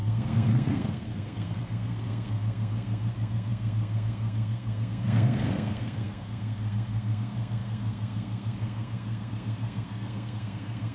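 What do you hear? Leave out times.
1969 Dodge Dart's 440 big-block V8 idling steadily.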